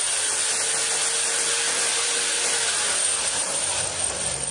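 Makita GA6010 150 mm angle grinder free-running with no load, a steady high-pitched whine over its motor and fan noise. It runs quite smoothly.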